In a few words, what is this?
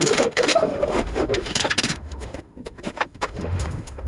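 trowel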